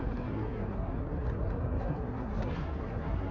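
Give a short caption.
Rushing air of a tandem skydive freefall buffeting the camera's microphone: a steady, loud wind rush.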